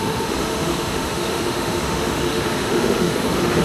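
A 1000-litre container mixer running as it turns its bin: a steady mechanical whir with a hiss.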